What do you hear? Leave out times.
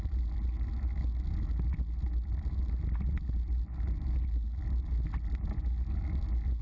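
Loud, steady rumble of wind buffeting and trail vibration on the microphone of a camera riding along on a mountain bike over rough dirt singletrack, with no separate distinct sounds standing out.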